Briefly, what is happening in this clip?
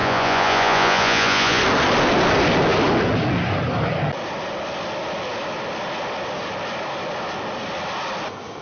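Jet engine noise from carrier aircraft, an X-47B drone and an F/A-18 Hornet, running at full power for catapult launches off an aircraft carrier deck, heard across several edited shots.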